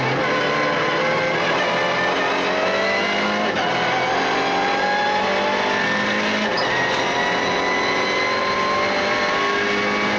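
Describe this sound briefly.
MINI Challenge race car engine heard from inside the cockpit at racing speed.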